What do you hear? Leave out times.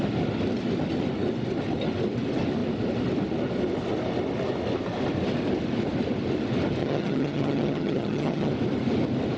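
Freight train of cement hopper wagons rolling past close by: a steady, loud rumble of steel wheels on the rails.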